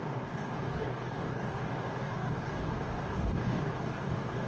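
Vehicle engines idling steadily in a stopped queue of traffic, with a brief low rumble about three and a half seconds in.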